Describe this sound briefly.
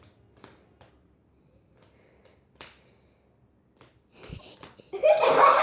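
Soft hand slaps, a fist striking an open palm a few times in a rock-paper-scissors hand game.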